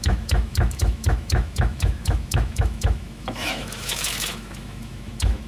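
Large kitchen knife chopping minced chicken breast and chrysanthemum greens on a plastic cutting board, about four quick knocks a second. The chopping stops for about two seconds a little past halfway, then starts again near the end.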